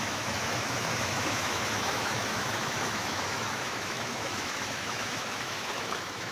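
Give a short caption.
Floodwater from an overflowing pond pouring over a low stone edge into a churning cascade, a steady loud rush of falling water.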